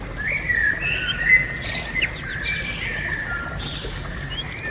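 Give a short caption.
Several birds singing and chirping at once in the open, with overlapping short chirps and quick trills.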